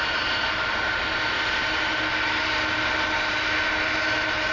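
Boeing 747-400's four jet engines running with a steady whine as the airliner rolls along the runway.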